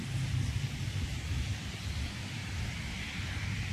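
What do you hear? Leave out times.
Steady rain falling, a soft even hiss, with a low rumble underneath.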